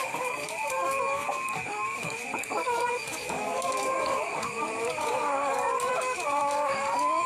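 Caged laying hens clucking, many short calls overlapping, growing busier toward the end and closing on one longer drawn-out call. A steady high-pitched tone runs underneath.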